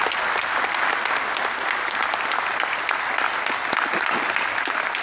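Applause from the audience and the stage party: a steady patter of many hands with some louder single claps standing out, easing off near the end.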